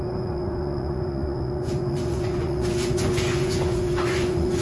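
A steady hum, joined about two seconds in by irregular rustling and scattered clicks.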